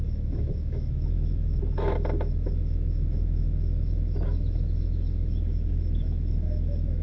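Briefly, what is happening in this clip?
Nissan Xterra engine idling with a steady low hum.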